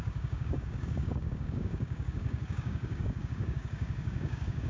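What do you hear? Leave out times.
An engine running steadily at a fast, even beat.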